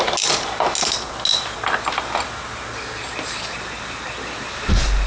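Hand ratchet with a socket extension clicking in short, irregular strokes as a bolt is worked, then a dull low thump about four and a half seconds in.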